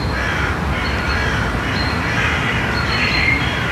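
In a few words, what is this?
crow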